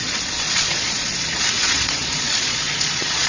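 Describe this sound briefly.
Paneer bhurji sizzling in a hot cast iron skillet as a wooden spatula stirs and scrapes through it.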